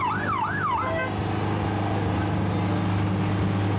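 Emergency-vehicle siren in a fast yelp, sweeping up and down about two to three times a second, then cutting off about a second in. A steady low engine hum continues underneath.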